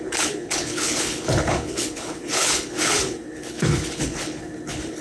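Handling noises: a few brief rustles of a plastic zip-top bag and a couple of dull thumps, the sharpest about four seconds in.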